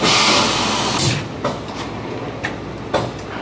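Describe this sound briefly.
Tablet press running a cycle: a rushing, hiss-like machine noise swells.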